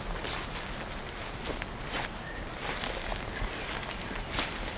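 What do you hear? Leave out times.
A cricket chirping steadily, a high pulsing note that never stops, with scattered clicks and a few low rumbles.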